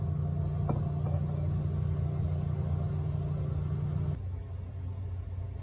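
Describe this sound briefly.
Steady low machine hum.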